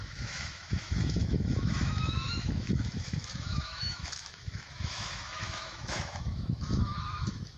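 Farm fowl calling with short honks, repeated several times, over a steady low rumble.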